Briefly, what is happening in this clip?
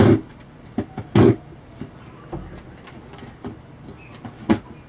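Scissors cutting open a cardboard box: irregular snips, scrapes and knocks of the blades and cardboard.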